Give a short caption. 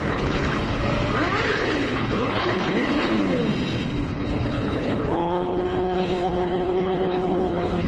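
Two-stroke Kawasaki Ninja RR engine running under way, heard from the rider's seat.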